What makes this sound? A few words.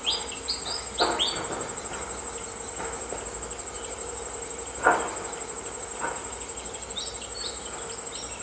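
cricket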